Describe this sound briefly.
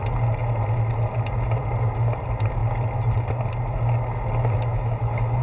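Steady low rumble of a bicycle rolling along, heard through a handlebar-mounted camera, with many short clicks and knocks from the tyres and frame. In the first part the tyres are crossing a wooden boardwalk before moving onto a paved path.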